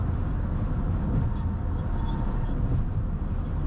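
Car cruising on a highway: a steady low rumble of tyre and wind noise that holds even throughout.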